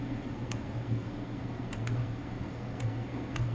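About six short, sharp computer mouse clicks, spread unevenly over a few seconds, over a steady low hum.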